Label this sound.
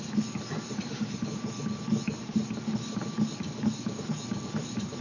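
whetstone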